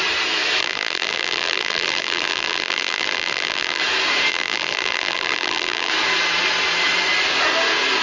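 NutriBullet blender motor running at full speed, blending banana, egg, milk and oats into pancake batter: a loud, steady whirring rush with a faint high whine and no let-up.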